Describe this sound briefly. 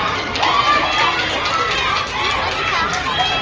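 Many young voices calling out and chattering at once, mixed with spectators talking: the excited hubbub of a youth football crowd after the final penalty of a shootout.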